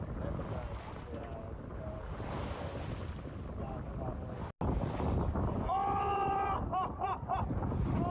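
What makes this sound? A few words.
wind and water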